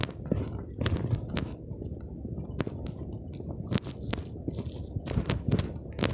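Handling noise on a phone's microphone: an irregular run of crackles and crunchy clicks over a low rumble.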